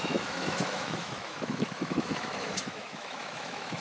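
A car engine running in deep snow, with a few short crunching steps through the snow and wind noise on the microphone.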